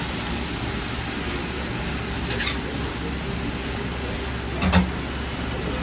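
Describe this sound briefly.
Food sizzling on a hot iron griddle, with metal utensils clinking and scraping on it in short irregular strokes.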